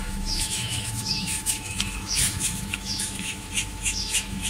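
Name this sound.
bird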